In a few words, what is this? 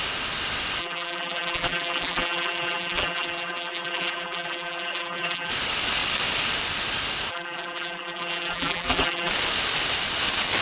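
radio static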